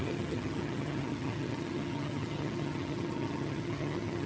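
Chicken pieces frying in hot ghee in a pan: a steady sizzle over a low, even hum.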